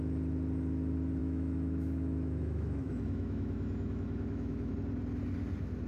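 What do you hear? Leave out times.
Steady engine and drivetrain hum of a Go-Ahead London Metrobus double-decker bus (fleet E213) on the move, heard from inside the passenger cabin.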